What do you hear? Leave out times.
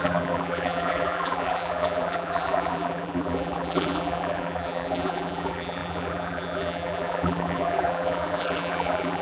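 Players shouting and calling across an echoing gym, with dodgeballs bouncing and smacking on the hardwood floor now and then.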